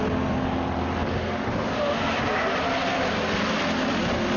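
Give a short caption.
Stock pickup trucks racing, their engines running hard, the pitch rising and falling as they pass through the turns and down the straights.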